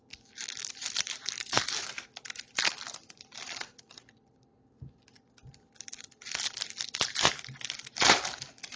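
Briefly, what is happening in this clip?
Foil wrappers of Topps baseball card packs torn open and crinkled by hand, one pack after another.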